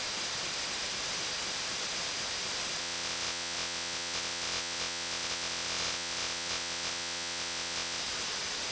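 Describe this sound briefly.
A steady, high-pitched 9214 Hz pure sine test tone, held without change: a speaker-test and speaker-cleaning tone meant to check speakers and headphones and shake water and dust out of a speaker.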